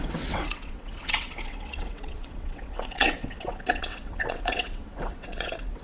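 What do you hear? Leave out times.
Close-miked eating sounds.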